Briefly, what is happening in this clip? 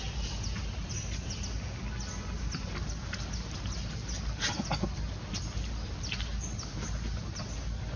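Outdoor ambience: many short, high-pitched animal chirps over a steady low rumble.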